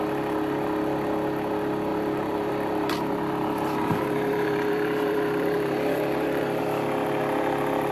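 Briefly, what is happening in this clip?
Bedini-style pulse motor driving a small AC generator, running steadily with a whir and humming tones over a fast, regular pulsing.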